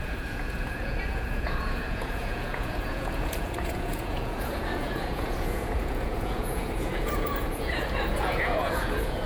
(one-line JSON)
{"title": "Chiang Kai-Shek Memorial Hall Station, Taipei - MRT stations", "date": "2013-06-14 18:43:00", "description": "in the MRT stations, Sony PCM D50 + Soundman OKM II", "latitude": "25.03", "longitude": "121.52", "altitude": "19", "timezone": "Asia/Taipei"}